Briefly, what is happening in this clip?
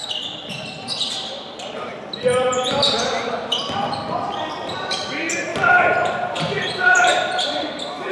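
A basketball bouncing on a hardwood gym floor during play, with indistinct players' voices calling out, echoing in a large gym.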